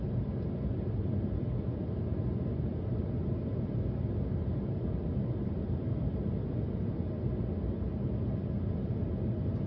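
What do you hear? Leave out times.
Steady cabin roar of an Embraer E190 airliner in flight: airflow and its GE CF34 turbofan engines, an even low rush that does not change.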